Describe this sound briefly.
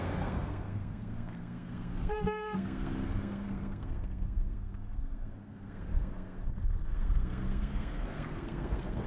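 Fiat Panda 4x4 engines running as a line of the cars drives slowly past on a dirt track, louder as they come close.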